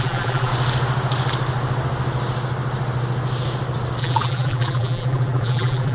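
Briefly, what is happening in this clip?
German shepherd digging in sand with its front paws, the scraping coming in short bursts. Under it runs a steady low motor drone, the loudest sound, like a boat engine running on the water.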